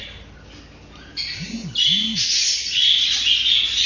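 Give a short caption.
Lacewing budgerigar warbling: a rapid, continuous high-pitched chatter of chirps and squeaks.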